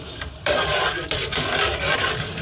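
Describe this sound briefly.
A spoon stirring soup in a large aluminium pot, scraping against the pot and knocking its metal side in several sharp clinks.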